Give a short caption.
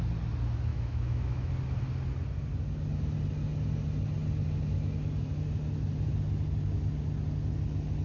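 Light aircraft's piston engine and propeller running steadily at cruise power, heard from on board the plane.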